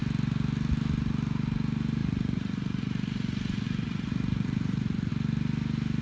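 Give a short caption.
Small gas engine of an Earthquake mini-cultivator running steadily under load as its hiller attachment throws soil onto a potato row. It drones without a break and slowly grows fainter as the machine moves away.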